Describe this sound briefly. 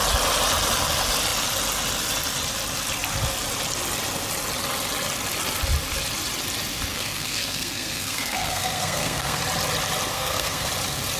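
Unniyappam batter sizzling as it deep-fries in hot oil in the wells of a cast-iron unniyappam pan.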